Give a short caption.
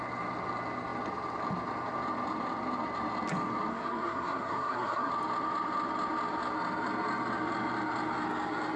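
RIDGID 535 threading machine switched on and running.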